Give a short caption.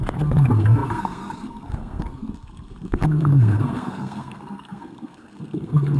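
A diver's breathing underwater.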